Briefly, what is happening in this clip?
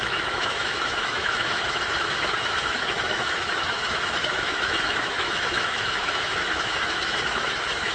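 Small, shallow mountain stream trickling and babbling steadily over its bed.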